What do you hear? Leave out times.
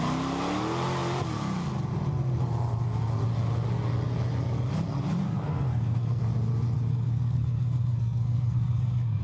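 Purestock dirt-track race car's engine heard from inside the cockpit.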